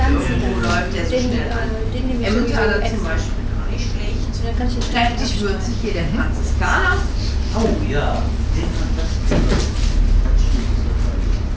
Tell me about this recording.
in a specialised cheese selling shop around midday, soundmap nrw: social ambiences/ listen to the people in & outdoor topographic field recordings